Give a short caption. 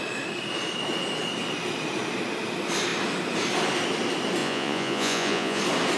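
R160 subway train with Alstom propulsion pulling out of the station.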